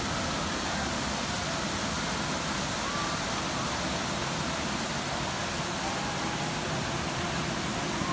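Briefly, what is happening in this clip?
Fountain jets gushing and splashing, a steady rush of falling water.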